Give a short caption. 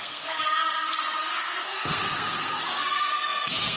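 Sepak takraw balls being struck and bouncing on the hall floor.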